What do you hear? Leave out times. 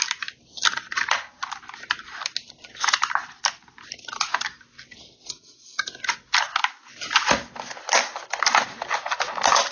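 Close handling of a Kodak S10 plastic 35mm film camera: film and plastic parts rustling and scraping under the fingers, with many scattered sharp clicks.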